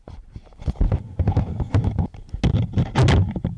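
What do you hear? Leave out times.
Close, loud handling noise: an irregular run of knocks, thumps and rustling right at the microphone.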